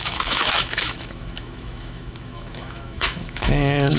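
Foil trading-card pack crinkling and tearing open in the hands during the first second, then quiet, with one sharp click about three seconds in.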